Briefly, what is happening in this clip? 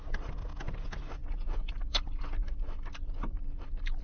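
Close-up chewing of crisp lettuce salad: many short, sharp crunches and wet mouth clicks, irregular and continuous.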